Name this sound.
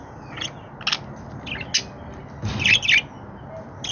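budgerigar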